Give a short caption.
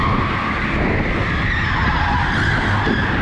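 Onboard sound of an electric go-kart at speed: a steady rumble from the tyres and chassis on the concrete track, with a whine that rises and falls as the kart speeds up and slows through the corners, and tyres scrubbing.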